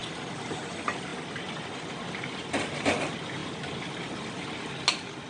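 Metal ladle scooping soup from a stainless steel pot into a ceramic bowl: light clinks and scrapes of the ladle, a louder clatter with pouring liquid about two and a half seconds in, and a sharp clink near the end, over a steady hiss.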